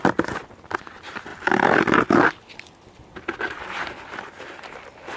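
A cardboard shipping box being torn open by hand: crackling and scraping of tape and cardboard, then a loud rip about one and a half seconds in lasting under a second, followed by softer scratching.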